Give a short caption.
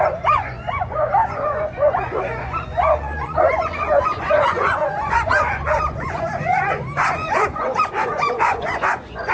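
A team of sled dogs barking, yipping and whining all at once, many overlapping calls without a break.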